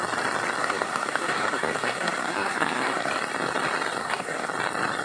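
Heavy rain pouring steadily onto standing floodwater: a dense, even hiss of drops striking the water's surface.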